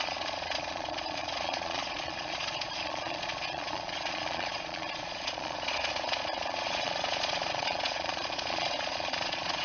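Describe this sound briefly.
Cheddar Models Pipit single-cylinder oscillating model steam engine running on steam, a fast, even rattling chuff of exhaust beats with steam hiss.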